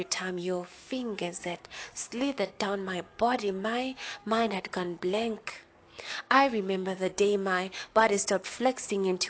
The Book Cafe, Harare, Zimbabwe - More Blessings, “Kiss me good-bye…”
More Blessings, “Kiss me good-bye…”
more poems from More Blessings and Upmost at :
13 October 2012, 16:50